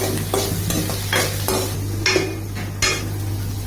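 A steel ladle stirring and scraping sliced onions and potato cubes around a black iron kadai, with a series of metal clinks and scrapes, the sharpest a little after one and a half and two and a half seconds in, over a steady sizzle of frying in oil.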